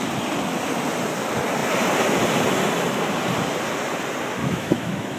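Ocean surf breaking and washing up the beach, with wind on the microphone; the wash swells about one and a half seconds in, and a short click sounds near the end.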